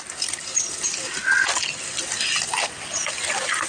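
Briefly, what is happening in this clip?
Hands squeezing and crumbling wet dirt chunks in a plastic basin of muddy water: squelching, sloshing and splashing, with many sharp little clicks and pops.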